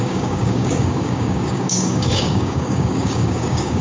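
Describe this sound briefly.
Fingers working food on metal plates during a meal eaten by hand, with scattered sharp clicks and clinks, over a steady low hum.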